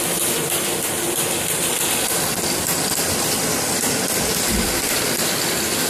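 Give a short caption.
OO-scale model goods train, double-headed by model BR 9F and 4MT locomotives, running on the layout track: a steady rushing hiss of wheels and motors with irregular clicks of wheels over rail joints.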